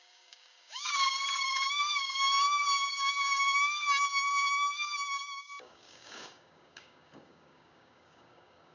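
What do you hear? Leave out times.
Dual-action sander running with a steady high whine as it sands bare aluminium, the pitch wavering slightly as it is worked over the panel.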